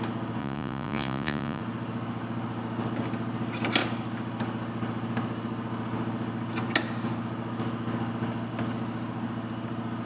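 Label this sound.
machine hum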